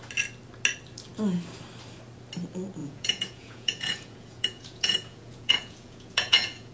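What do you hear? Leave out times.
Metal fork clinking and scraping on a ceramic dinner plate in a string of sharp, separate clicks.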